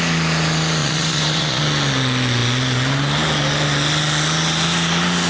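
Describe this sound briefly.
Turbocharged diesel engine of an International pulling tractor running hard under load during a tractor pull.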